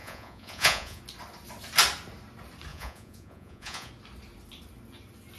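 Four sharp knocks about a second apart, then one loud sharp bang with a short hiss after it near the end, at a front door.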